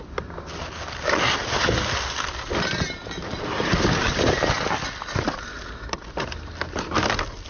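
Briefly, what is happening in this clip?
Trash and scrap being dug through in a dumpster: an irregular run of knocks, clatter and scraping as debris is shifted and pulled about.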